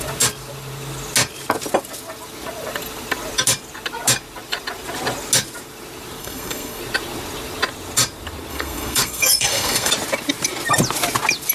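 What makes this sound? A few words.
hammer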